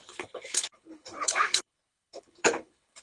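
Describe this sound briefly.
Soft speech and a young child's voice, with a few light clicks in between.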